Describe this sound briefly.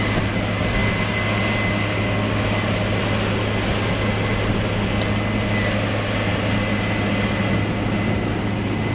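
Case IH AFX8010 combine harvester running while it harvests barley: a steady engine and machinery drone with a constant high whine.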